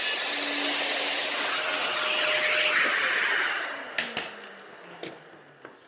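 Festool plunge router running loudly, then switched off about three and a half seconds in and spinning down. A few clicks follow as it winds down.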